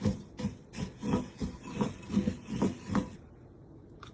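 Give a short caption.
Hot puffed rice crackling and rattling as it is tossed with fingers and a small spoon in a bowl.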